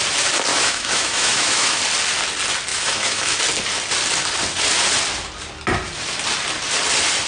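Large plastic parcel bag rustling and crinkling as it is unwrapped, with a louder sharp crackle about half a second in.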